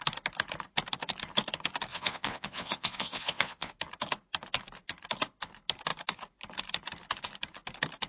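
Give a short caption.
Typing on a computer keyboard.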